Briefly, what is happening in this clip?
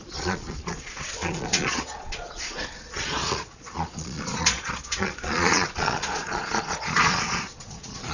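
Rottweiler growling in rough play as it mouths and wrestles a man's hands, in uneven rough bursts.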